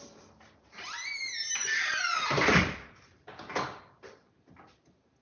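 A high squeak that rises in pitch over about a second and a half, followed by a short clatter and two light knocks.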